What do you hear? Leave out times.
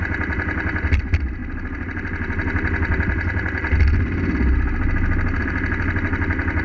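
Go-kart engine heard from on board.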